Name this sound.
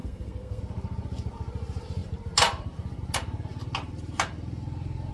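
bicycle hub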